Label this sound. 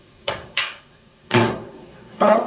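pool balls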